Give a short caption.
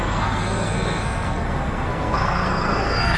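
Alstom Citadis 302 tram approaching on the track, a low rumble that slowly grows louder.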